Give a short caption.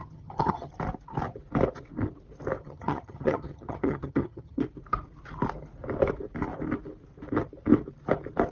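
Close-miked biting and chewing of wet chalk.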